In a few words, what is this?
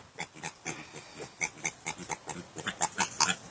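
pig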